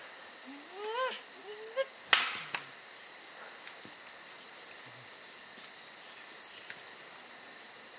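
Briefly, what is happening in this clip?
Insects chirring steadily in a high, even drone, with three sharp clicks or snaps.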